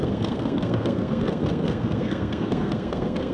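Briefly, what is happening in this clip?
Street ambience of a busy pedestrian shopping street: footsteps tapping on stone paving over a steady murmur of passers-by talking.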